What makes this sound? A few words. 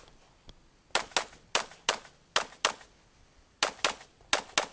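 pistol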